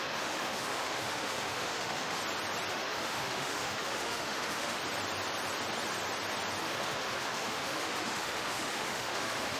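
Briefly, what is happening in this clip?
Water pouring down the Cheonggyecheon waterfall in a steady, even rush.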